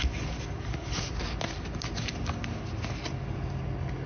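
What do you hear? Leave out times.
Trading cards being handled by hand, sliding and flipping against each other: faint, scattered light clicks and soft rustles.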